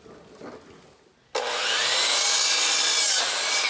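DeWalt sliding compound miter saw starting suddenly about one and a half seconds in, its motor whining as the blade cuts through a pressure-treated board, loudest mid-cut, then stopping abruptly near the end.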